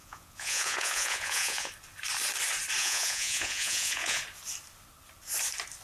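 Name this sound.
newspaper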